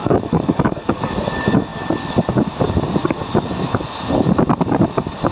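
Mumbai suburban local train in motion: irregular rattling and clatter with wind noise on the microphone.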